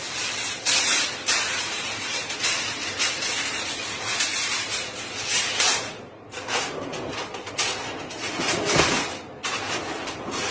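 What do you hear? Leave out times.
Aluminium foil crinkling and rustling as it is pressed and smoothed over the rim of a wide cooking pot to seal it for dum cooking.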